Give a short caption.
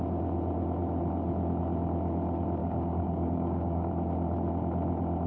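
Engine of a road vehicle running steadily at cruising speed, heard from on board with road noise.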